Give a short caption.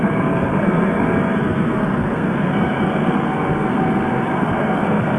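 Steady drone of a Fresh Breeze Monster paramotor engine running at constant power in cruise flight, its pitch unchanging, heard muffled through a headset microphone.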